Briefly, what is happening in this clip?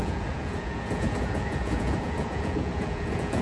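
Kintetsu 1620 series electric train running at speed: a steady rumble of wheels on rail and running gear, with a few clicks over rail joints.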